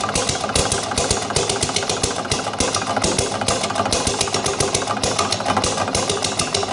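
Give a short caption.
Home-built compressionless two-stroke single-cylinder engine with valve ignition running: a fast, regular train of sharp pops and clacks.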